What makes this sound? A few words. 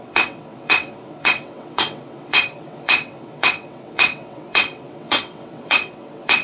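hammer on anvil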